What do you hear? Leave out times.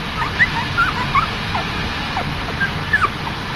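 A litter of two-week-old Miniature Australian Shepherd puppies whimpering and squeaking: many short, high squeaks scattered all through, over a steady hiss.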